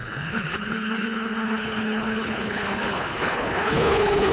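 Motors and propellers of a Shen Drones Krieger FPV quadcopter. The whine drops sharply as the throttle is cut at the start, hums low and steady for about three seconds, then rises again near the end as the throttle comes back on.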